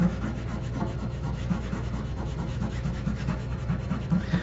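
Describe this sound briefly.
A chalk pastel stick rubbing on paper in quick, short back-and-forth strokes, filling in a small shape. Faint and irregular.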